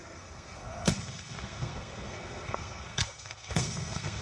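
Aerial fireworks shells bursting: three sharp bangs, the loudest about a second in, then two more close together a couple of seconds later.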